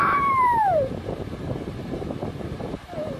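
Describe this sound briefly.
A toddler crying.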